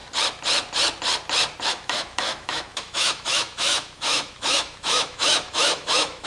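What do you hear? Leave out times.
An electric drill driving a wood screw slowly into a pine block.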